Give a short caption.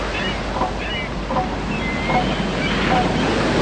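Steady surf and wind on a beach.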